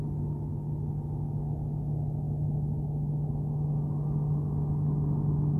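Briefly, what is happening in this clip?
Low, steady droning 'space sound' presented as the sound of Saturn's rings: one strong held hum over a rumbling undertone, slowly growing louder.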